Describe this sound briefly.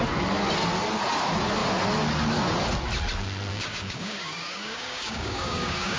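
Ford Fiesta rally car's turbocharged four-cylinder engine revving hard and changing pitch again and again as the car drifts, with its tyres sliding.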